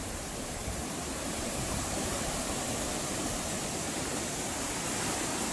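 Sea surf washing over and around rocks along the shore: a steady rushing noise.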